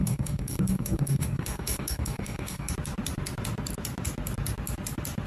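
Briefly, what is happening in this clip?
Side cutters (sprue nippers) snipping small plastic model-kit parts.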